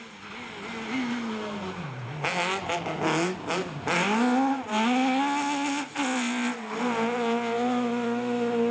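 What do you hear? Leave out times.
A small rally hatchback's engine revving hard and falling back between gears through a cone slalom.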